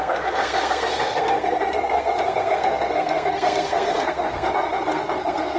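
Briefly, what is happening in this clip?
Phoenix BigSound 2K2 sound card in a Bachmann large-scale Shay model locomotive, playing a fast, even steam-locomotive running clatter through the model's speaker as it runs.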